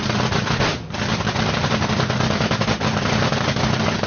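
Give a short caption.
Fuel altered drag car's supercharged engine running its pit warm-up: a loud, rapid crackling idle.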